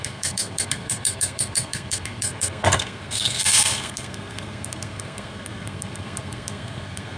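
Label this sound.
hobby tool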